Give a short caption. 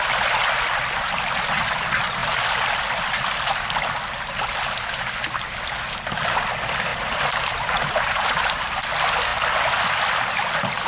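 Small waves lapping and trickling at a lake shore: a steady wash of water with faint splashes.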